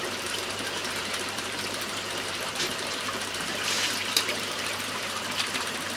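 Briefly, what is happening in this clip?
Aquarium filter running: a steady trickle of water over a low, constant hum.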